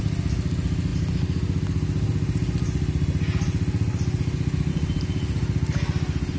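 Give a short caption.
A steady low engine hum runs without a break.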